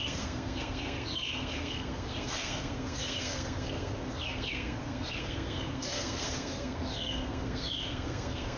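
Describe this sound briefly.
Young Basenji puppy whining in short, high-pitched squeaks that fall in pitch, repeated over and over, with a few brief bursts of rustling from handling.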